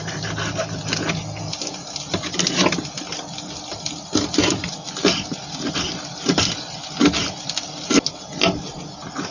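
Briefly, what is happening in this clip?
Meat frying in a pan with a steady sizzle.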